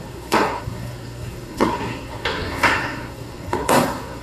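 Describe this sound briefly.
Kitchen knife slicing through a raw carrot, each cut ending in a sharp knock of the blade on a wooden cutting board.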